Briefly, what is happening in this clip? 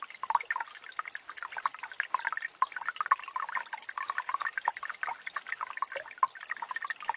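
Shallow mountain stream trickling and gurgling between granite rocks and pools: a continuous, even run of many small drips and splashes.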